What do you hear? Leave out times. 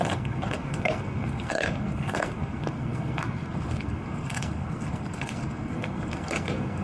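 A young Blue Bay Shepherd crunching the bones of a raw rabbit rib cage.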